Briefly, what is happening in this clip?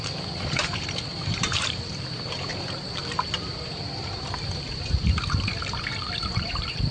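River prawns being washed by hand in a steel bowl of water.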